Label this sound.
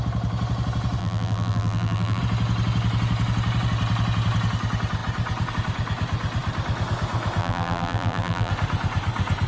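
motorcycle engine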